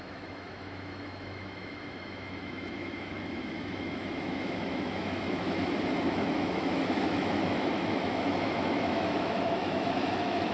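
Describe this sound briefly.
Keisei 3100 series electric train running out of the tunnel into an underground station and past along the platform, the rumble of its wheels on the rails building as it comes near.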